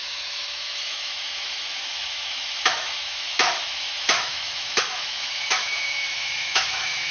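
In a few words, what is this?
hammer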